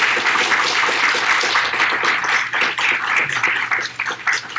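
Audience applauding: dense clapping that begins to thin out into separate claps near the end.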